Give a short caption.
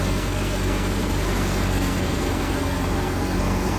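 Tractor-driven wheat thresher running steadily under load while threshing: a continuous low engine drone mixed with the churning of the threshing drum.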